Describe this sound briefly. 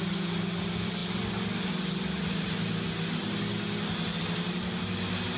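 F/A-18 Hornet jet engines starting up.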